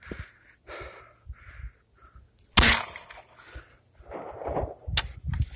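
A shotgun firing once about two and a half seconds in, the loudest sound, with a sharp crack that dies away over about a second. A few more short cracks and thumps come near the end.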